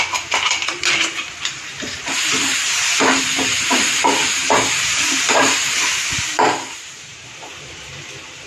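A metal spoon clinks against a small steel cup as ginger-garlic paste is scraped out. Then the paste and onions sizzle in hot oil in a kadai while a metal slotted spoon scrapes and knocks against the pan during stirring. The sizzling cuts off sharply about six and a half seconds in.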